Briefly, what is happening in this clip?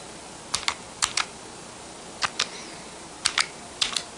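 Calculator buttons being pressed one at a time at an uneven pace, each a short sharp click, often in close pairs.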